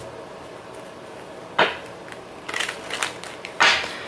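A tarot deck being handled to draw a clarifier card: a sharp card snap about two seconds in, a few light ticks, then a louder snap near the end.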